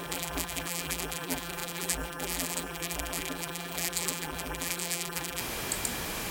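Several faint, separate computer mouse clicks a second or two apart over quiet background hiss, as lines are selected in CAD software.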